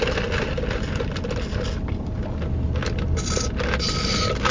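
Soda being sipped through a plastic straw from a fountain cup, with a couple of short hissy slurps about three to four seconds in, over a steady faint hum inside a car.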